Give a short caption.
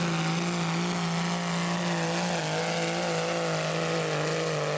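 Diesel pickup truck engine held at high, steady revs under full load as it pulls a weight-transfer sled.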